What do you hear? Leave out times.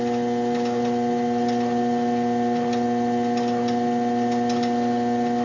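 Electric potter's wheel running at steady speed, a steady hum with a few faint scattered ticks.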